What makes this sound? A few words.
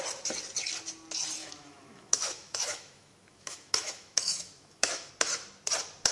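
spoon stirring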